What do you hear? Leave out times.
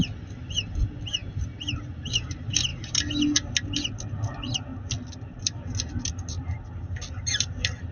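Newly hatched peregrine falcon chick peeping under the brooding adult.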